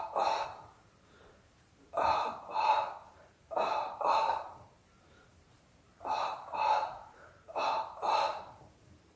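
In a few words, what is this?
breathing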